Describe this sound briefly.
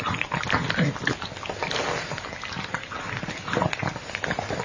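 Pugs licking at each other: faint, irregular wet smacking and clicking sounds.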